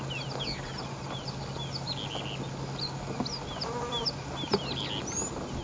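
Helmeted guineafowl flock giving faint, short, high chirping calls, several a second, with a softer lower call about four seconds in. A low steady hum runs underneath.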